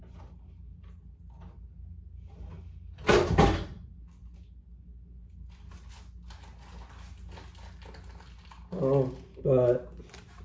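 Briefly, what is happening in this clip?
Handling noises of a plastic candy bag being rustled and folded shut.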